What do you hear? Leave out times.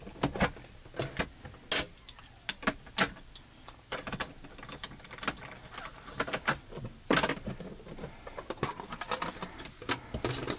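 Scattered sharp clicks and knocks of small plastic ink-pad cubes and a metal ink-pad tin being handled and set down on a craft desk, irregularly spaced with short quiet gaps between.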